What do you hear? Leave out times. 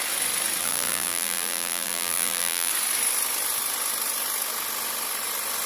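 Corded jigsaw fitted with a long straight cloth-cutting knife blade, running continuously as the blade saws up and down through a thick block of foam. The motor gives a steady high whine over a rattling hiss.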